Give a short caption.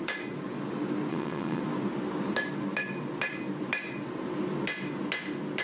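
A hand hammer forges a red-hot 1095 carbon-steel knife blade on an anvil.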